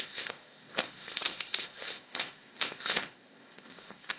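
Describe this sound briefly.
A sheet of paper rustling and crackling as it is handled and folded into a paper plane.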